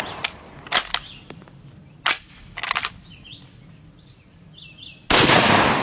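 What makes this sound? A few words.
rifle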